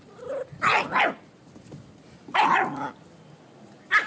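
Bull-breed puppy barking: two quick barks about a second in, another a moment later, and one short, sharp bark near the end.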